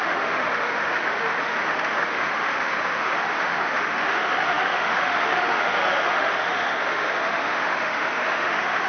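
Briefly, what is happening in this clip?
Large football stadium crowd clapping steadily and unbroken: a minute's applause held as a tribute.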